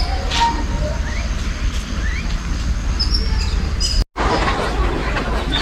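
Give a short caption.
Outdoor ambience of birds chirping in short high notes over a low rumble.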